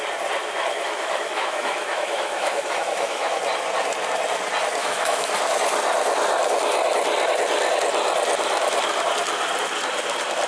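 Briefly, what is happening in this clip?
Model Santa Fe 4-8-4 steam passenger train rolling by on its track, with a steady rumble and rapid clicking of wheels on rails.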